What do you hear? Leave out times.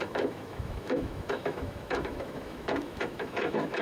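Tin snips cutting and trimming the edge of a downspout hole in a rain gutter.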